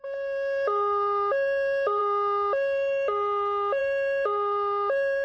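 Two-tone emergency siren, the French 'pin-pon' of an ambulance or fire engine, alternating evenly between a higher and a lower note about every 0.6 s. It cuts off with a click near the end.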